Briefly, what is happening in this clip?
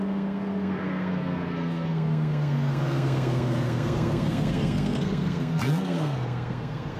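BMW E9 3.0 CSL race car's straight-six running hard on track, its revs rising and falling as it drives past.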